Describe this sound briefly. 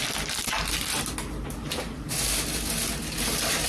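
Paper fast-food wrapping, the burger wrapper and takeout bag, crinkling and rustling as it is handled, in faint, irregular crackles.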